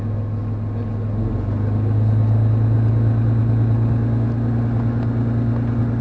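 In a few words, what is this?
car engine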